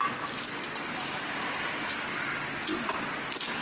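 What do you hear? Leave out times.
Metal tongs clicking against a pot while sticky sauced noodles are lifted and dropped into a dish, with wet squishing.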